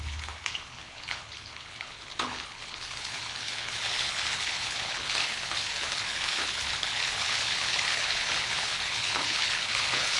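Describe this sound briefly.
Onions with ginger and garlic paste sizzling in hot mustard oil on a flat tawa griddle. A spatula clicks and knocks against the pan as they are stirred.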